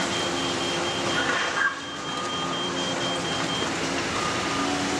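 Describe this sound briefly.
Demolition machinery at work: the diesel engines of a hydraulic excavator and a skid-steer loader run steadily while the excavator's demolition grab crunches and tears at building debris. Reversing alarms beep on and off.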